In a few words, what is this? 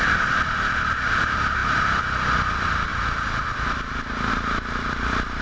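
motorcycle engine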